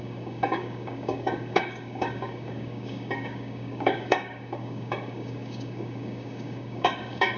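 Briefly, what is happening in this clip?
Irregular light metallic clinks and knocks as the two halves of a Toyota Land Cruiser 200 Series front differential case are wiggled and rocked together by hand, over a steady low hum.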